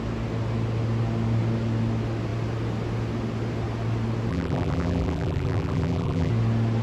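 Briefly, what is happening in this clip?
Steady hum of a New York City subway train: a strong low hum with a couple of fainter steady tones above it over a constant hiss, rising and falling slightly in level.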